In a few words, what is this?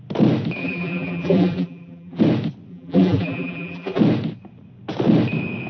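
impacts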